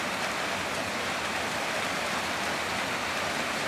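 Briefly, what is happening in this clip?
Heavy rain falling steadily, an even hiss that does not let up.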